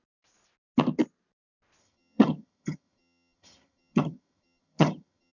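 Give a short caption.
Computer keyboard keystrokes: about seven sharp taps at uneven intervals, some in quick pairs, as numbers are typed in.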